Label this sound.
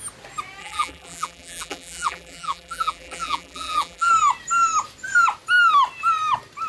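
puppy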